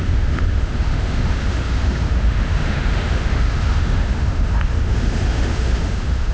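Wind buffeting the microphone in a constant low rumble, over the wash of sea waves at the shore.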